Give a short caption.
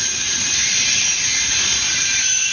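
A freight train's open wagons rolling steadily past over a level crossing: a continuous rumble of wheels on rail with a steady high hiss.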